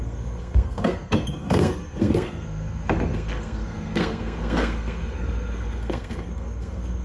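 Hands rummaging in an open plastic toolbox, with a run of knocks and clatters as parts are moved about inside it, the loudest about two seconds in.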